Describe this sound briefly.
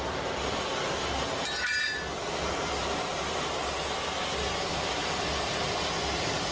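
Handheld gas blowtorch burning with a steady loud hiss as its flame singes the quills and hair off a porcupine carcass.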